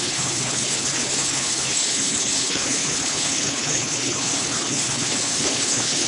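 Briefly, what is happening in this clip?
Steady hum and airy rush of machine-shop ventilation and powered machinery, with a low drone and a faint high whine.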